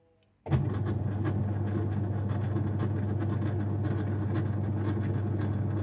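The drive motor of an LG WF-T1137TD top-load washing machine switches on about half a second in and runs with a loud, steady hum. The tub does not spin; the technician puts this down to a worn-out gear set.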